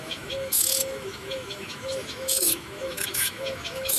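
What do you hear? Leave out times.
Insects chirping outdoors in short, high, buzzing bursts, about seven of them at uneven intervals, over a faint, quickly repeating low note.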